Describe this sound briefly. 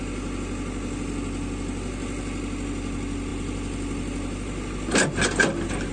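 JCB 3DX backhoe loader's diesel engine running steadily while the rear backhoe arm digs in rocky soil.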